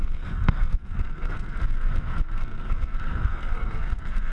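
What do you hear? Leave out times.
Mountain bike descending a rough dirt trail, picked up by a camera on the rider: heavy wind buffeting on the microphone and a constant low rumble, with rattles and knocks from the bike over bumps.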